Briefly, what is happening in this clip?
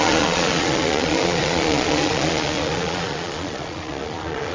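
A pack of dirt late model race cars racing, their V8 engines running hard at speed.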